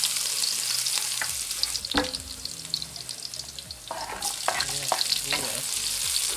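Chopped garlic sizzling in oil in a wok while a wooden spatula stirs and scrapes the pan, with a sharp knock about two seconds in. A little after four seconds chopped onion is tipped in and the sizzle grows louder.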